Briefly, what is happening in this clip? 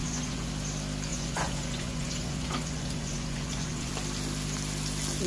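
Freshly added sliced onions frying in hot oil in a non-stick pan, sizzling steadily with a few sharp crackles. A steady low hum runs underneath.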